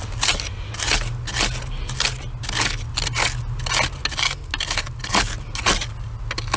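A thin metal hand tool picking and scraping at packed dirt in quick, uneven strokes, about three a second, each with a sharp scratchy click.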